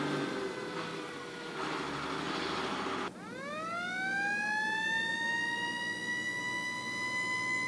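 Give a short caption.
Fire engine sirens across several spliced clips.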